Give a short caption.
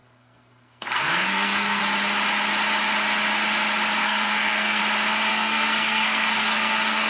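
A few light knocks.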